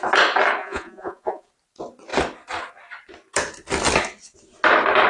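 A deck of tarot cards being shuffled by hand: cards sliding and slapping against each other in short, irregular bursts, the busiest one near the end as the split deck is worked together.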